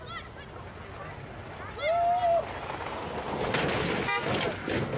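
A car skidding on a snowy street. Shouts and a held horn-like tone come about one and a half seconds in, then a second and a half of loud crunching and clattering as the sliding car strikes the parked cars, which cuts off abruptly.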